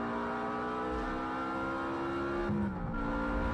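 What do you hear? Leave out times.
Onboard sound of a short-course RC truck's motor and drivetrain whining.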